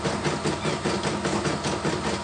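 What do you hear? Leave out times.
CNY E900 computerised embroidery machine stitching a design, its needle running in a fast, even rhythm of strokes as the hoop moves the fabric.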